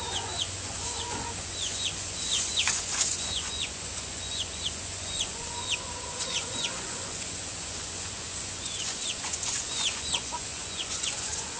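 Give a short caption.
Chickens clucking and calling in their run, with runs of short, high, falling chirps throughout and a few longer drawn-out calls.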